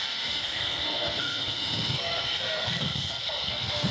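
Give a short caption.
Aero L-39 Albatros jet trainers flying overhead: continuous jet engine noise with a high whine.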